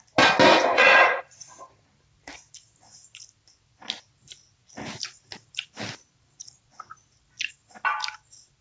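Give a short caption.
Handling noise from the phone camera as it is picked up and moved.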